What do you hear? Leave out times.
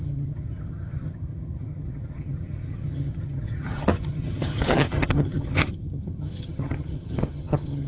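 Maruti Suzuki Baleno's petrol engine running low and steady, heard from inside the cabin, as the car moves off slowly in first gear on light throttle with a learner at the wheel.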